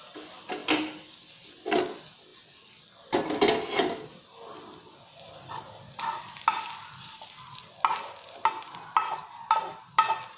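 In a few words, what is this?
spoon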